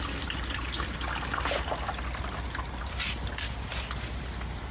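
Water poured from a plastic pitcher into a plastic whitewater kayak's hull, splashing and trickling unevenly.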